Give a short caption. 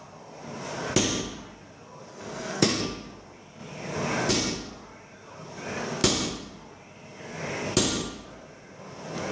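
Striker's sledgehammer hitting a handled top tool held on a glowing 1045 steel bar on the anvil.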